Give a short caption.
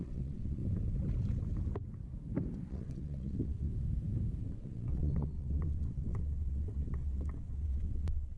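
Wind buffeting the microphone, a heavy uneven low rumble, with scattered light clicks and knocks.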